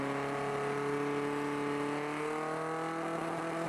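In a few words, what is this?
fire pump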